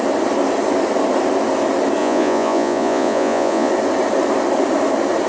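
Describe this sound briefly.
Steady, loud mechanical drone of machinery and ventilation, unchanging throughout with no knocks or breaks.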